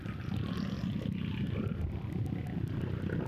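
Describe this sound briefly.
Several motorcycle engines running with a deep, steady low rumble.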